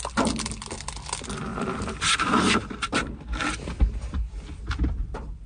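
A dog moving about inside a van with a plush toy in its mouth: scattered rustles and light knocks, with a few low thumps about four to five seconds in.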